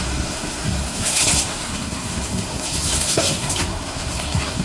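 Metal spatula stirring soaked rice into mutton masala in a metal pot: a few soft scrapes over a faint sizzle, with one light knock of the spatula on the pot about three and a half seconds in.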